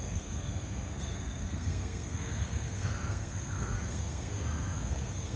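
Outdoor ambience: a run of about five short, faint bird calls in the middle, over a steady high insect drone and a low rumble.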